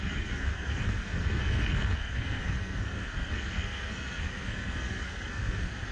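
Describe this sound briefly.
Wind buffeting the microphone in uneven gusts of low rumble, over a steady hiss of sea waves breaking on a sandy shore.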